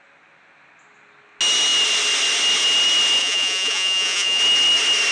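Electric countertop blender running at full speed, a loud steady whir with a high whine through it, switching on abruptly about one and a half seconds in.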